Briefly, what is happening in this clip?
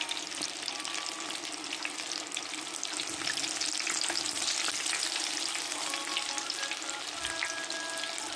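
Rice-and-flour batter fritters deep-frying in hot oil: a steady sizzle full of small crackles and pops.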